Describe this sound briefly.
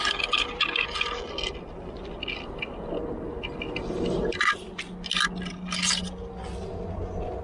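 Climbing gear clinking and scraping: carabiners and protection on a climber's rack knock together and rub against rock.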